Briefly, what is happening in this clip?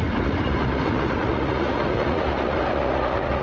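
Freight train cars rolling past.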